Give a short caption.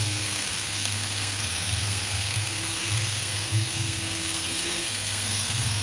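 Chicken satay skewers sizzling steadily on a hot grill pan, over a low hum. Now and then metal tongs click against the pan as the skewers are turned.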